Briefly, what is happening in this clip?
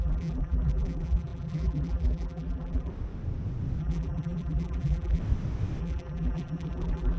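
Sea surf breaking on a sandy beach, with wind buffeting the microphone in a gusty low rumble.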